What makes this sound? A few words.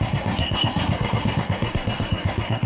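motorcycle engine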